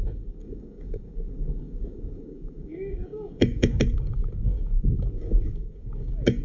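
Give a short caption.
Krytac MK18 airsoft rifle with a Wolverine HPA engine firing single shots as sharp cracks, in spaced groups.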